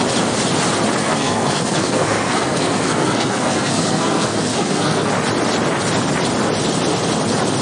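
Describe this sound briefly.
Steady rush of wind on the microphone and water spraying off the hull of a small outboard skiff running fast across open water, with no separate engine note standing out.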